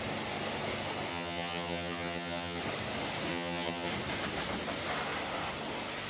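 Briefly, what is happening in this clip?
Pressure washer jet spraying water onto a car's engine bay to rinse off degreaser: a steady hiss of spray with a hum underneath.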